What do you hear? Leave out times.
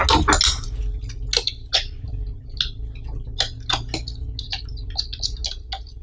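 A DSLR being fitted to a double camera harness strap: the strap's metal snap hook clicks and clinks against the camera's mounting plate, amid handling rustle of camera body and nylon strap.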